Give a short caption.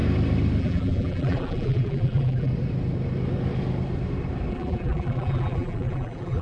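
Freight train of double-stack container well cars rolling past at close range, a loud steady low rumble.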